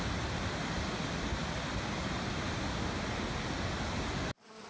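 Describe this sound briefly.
Large waterfall's loud, steady rush of falling water, full and deep.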